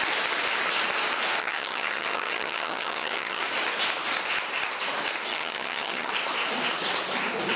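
Applause from a room full of people, many hands clapping at once at a steady level, joined by the students on stage clapping.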